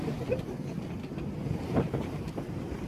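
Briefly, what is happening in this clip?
Moving tour boat.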